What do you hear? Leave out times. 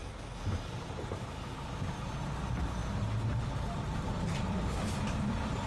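A small city minibus pulling up and driving on.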